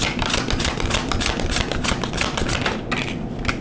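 Tarot deck being shuffled by hand: a dense run of quick card flicks that thins out to a few separate ticks near the end.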